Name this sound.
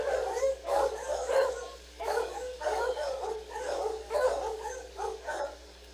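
dog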